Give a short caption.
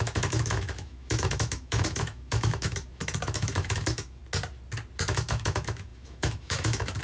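Fast typing on a low-profile computer keyboard, in quick runs of keystrokes broken by short pauses.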